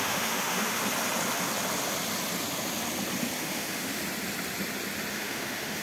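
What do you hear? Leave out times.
Running water of a stream or small waterfall, a steady rushing.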